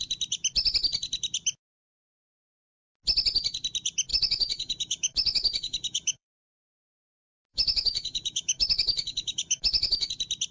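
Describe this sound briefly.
Whistling duck (belibis) calls.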